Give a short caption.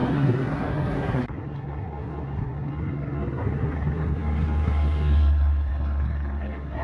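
Helicopter flying overhead, its rotor and engine a steady, continuous drone.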